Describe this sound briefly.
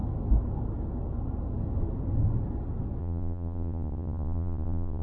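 Car driving on a motorway: a steady low rumble of road and tyre noise.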